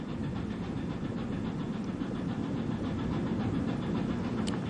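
Steady low rumble of a ship's engine running, with two faint high clicks near the end.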